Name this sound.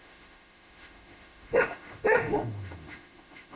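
dog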